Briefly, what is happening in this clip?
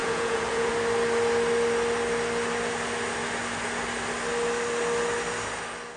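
Hand-held immersion blender running steadily, its motor humming at a constant pitch as it purées chunky tomato sauce in a stainless steel bowl.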